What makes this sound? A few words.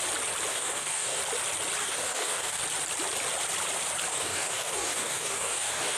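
stream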